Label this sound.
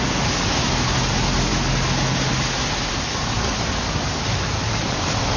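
street ambience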